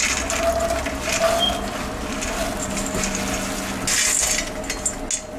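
Fried boondi being poured from a steel bowl into a steel pan of sugar syrup: soft rustling and patter, with a few short scrapes of the bowl. The loudest comes about four seconds in.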